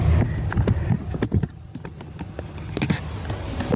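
The handle of a locked glass balcony door being worked: a scattering of sharp clicks and knocks, over a low rumble that fades out about halfway through.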